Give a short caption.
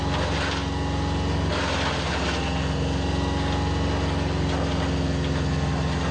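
Avant CH100 hydraulic wood chipper running off an Avant 635 compact loader's diesel engine, a steady hum throughout, with short bursts of chipping noise several times as branches are fed in and cut.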